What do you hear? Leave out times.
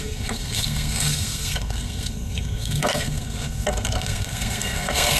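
Metal cooking pots and utensils clattering and scraping, an irregular run of knocks and scrapes with a few sharper clanks.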